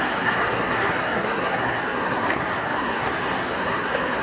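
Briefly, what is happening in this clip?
Mountain stream rushing steadily.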